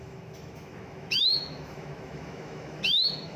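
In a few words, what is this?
canary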